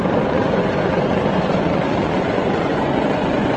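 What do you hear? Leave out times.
Sachman bed milling machine running, a steady mechanical hum.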